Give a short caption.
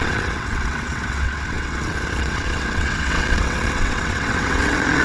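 Honda CRF four-stroke dirt bike engine running steadily as it rides along a gravel trail, heard from the rider's helmet camera with constant wind rush.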